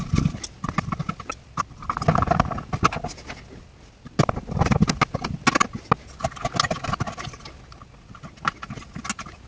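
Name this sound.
handling noise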